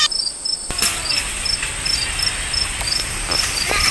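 Crickets chirping steadily, a short high chirp about three times a second, with scattered faint clicks and rustles. About a second in, a louder low rumble comes in and slowly fades.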